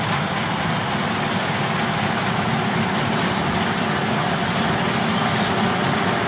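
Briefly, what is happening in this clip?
Fiat Agri combine harvester running, its engine and machinery making a dense steady noise with a whine held through it, growing gradually louder.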